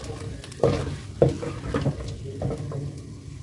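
Raw chicken pieces being stirred with a spoon in a clay handi of hot oil and fried onion paste, sizzling as they sear at the start of the bhunai. A handful of spoon scrapes and knocks against the pot come through, then the stirring quietens toward the end.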